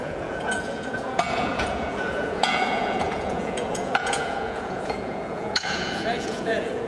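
Steel weight plates being loaded onto a bench-press barbell: several sharp metallic clanks, each ringing briefly, over a background murmur of voices.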